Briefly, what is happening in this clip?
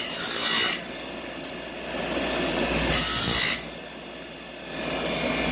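A grinder clamped in a bench vise, with small metal square plates pressed against its spinning wheel in short passes.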